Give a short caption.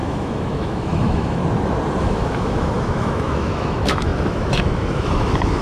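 Surf washing and breaking on a rocky shore, mixed with gusting wind rumbling on the microphone.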